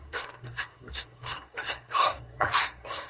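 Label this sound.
spoon stirring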